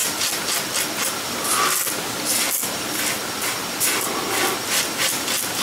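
WCS 3D Wrap double-edge safety razor with a Blue Bird blade scraping through lathered stubble on the neck in repeated short strokes, faint, during the across-the-grain pass.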